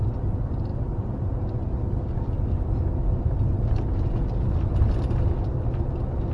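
Motorhome engine and road noise heard from inside the cab while driving: a steady low rumble with a few light clicks and rattles.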